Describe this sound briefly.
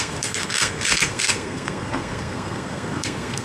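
Dayan Zhanchi 3x3 speedcube's plastic layers clicking and clacking as they are turned fast by hand, in rapid bursts of turns with short pauses.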